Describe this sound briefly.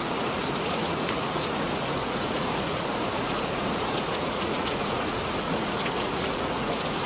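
Steady rain falling: an even hiss flecked with many small drop ticks, unchanging throughout.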